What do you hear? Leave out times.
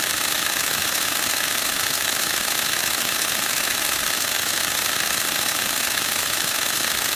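Canon EOS-1D X Mark II DSLR firing a continuous high-speed burst: its mirror and shutter cycle as a fast, even, unbroken mechanical clatter.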